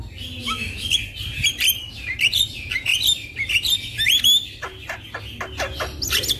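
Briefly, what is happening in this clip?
Javan myna singing in long bouts of rapid rattling clicks mixed with chirps and squawks, with short breaks between bouts.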